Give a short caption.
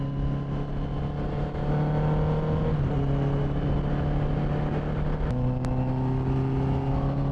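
Engine of a Honda sport motorcycle accelerating on the road, its note climbing in several stages with short drops at the gear changes.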